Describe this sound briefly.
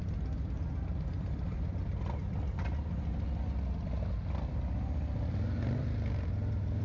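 Continuous low rumble of motorcycle engines running around a crowded rally parking lot, steady throughout.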